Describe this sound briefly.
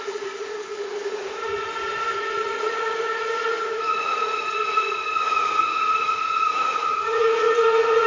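Steam locomotive whistle of the Tren de la Araucanía blowing one long, sustained chord of several notes.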